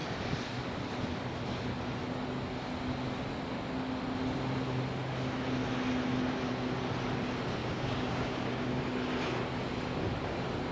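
Steady airport apron noise: a low engine hum over a wide rushing background, a little stronger in the middle, while a tug tows a Boeing 777.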